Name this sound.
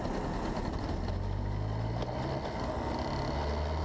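kart engine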